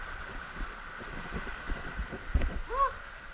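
Steady rush of floodwater through a river cave, with irregular low thumps and knocks. A short voice sound rises and falls about two and a half seconds in.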